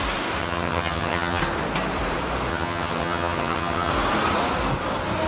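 Sennebogen 870 E-Series material handler at work, its machinery making a dense, steady rumbling noise as the clamshell grab is swung over a dump truck trailer. Near the end a whine rises and falls in pitch as the boom moves.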